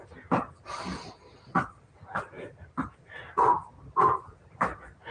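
A man's short, sharp exertion breaths, about nine of them at an even pace of roughly one every two-thirds of a second, as he weaves a ball in quick figure-eights through his legs in a low crouch.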